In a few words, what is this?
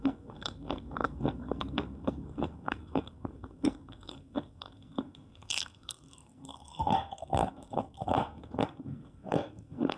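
chalk chewing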